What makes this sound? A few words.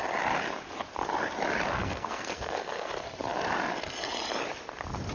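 ice skates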